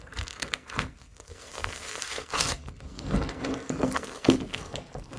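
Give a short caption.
Hands squeezing and kneading crunchy floam slime packed with tiny foam beads, giving a dense, irregular crackling with louder crunches scattered through.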